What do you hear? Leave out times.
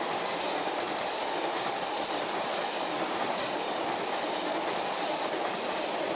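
Freight train of bogie tank wagons passing close at speed: a steady noise of wheels running on rail.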